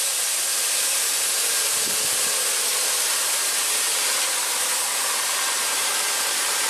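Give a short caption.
Genesis G70 running in gear on a lift with its wheels spinning freely at about 80 km/h while the steering is turned right, a loud steady rushing noise from the engine and spinning drivetrain. The test is meant to bring out a clunking, grinding noise from the right front wheel area, but the running noise is too loud for it to stand out.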